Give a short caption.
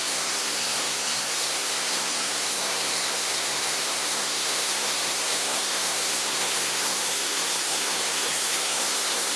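Waterfall plunging into its pool: a steady, unbroken rush of falling water with a lot of hiss.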